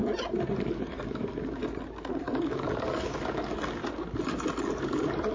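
Mechanic's creeper casters rolling and rattling on a concrete shop floor, a continuous rapid rattle with a couple of sharper knocks near the end.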